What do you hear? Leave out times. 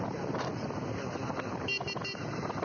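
Wind rushing over the microphone of a motorcycle riding along a road, with the bike's engine and tyre noise underneath.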